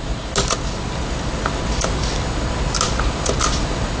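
A handful of sharp, isolated clicks from a laptop's controls, about six, irregularly spaced, some in quick pairs, over a faint hiss.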